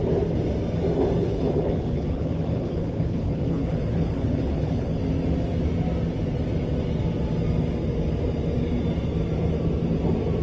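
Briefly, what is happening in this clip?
Cabin noise of an Alstom Metropolis metro train running through a tunnel: a steady rumble of wheels on rail with a constant low hum from the drive.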